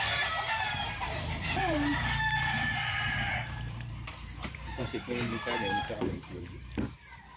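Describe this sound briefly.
Chickens: a rooster crowing repeatedly, with hens clucking.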